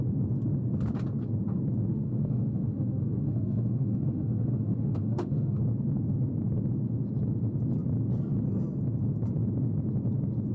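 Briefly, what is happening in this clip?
Airbus A330-300 cabin noise heard from a window seat behind the wing on approach: a steady, deep drone of engines and airflow, loud and distorted by a wrongly set microphone. A few faint clicks sound through it.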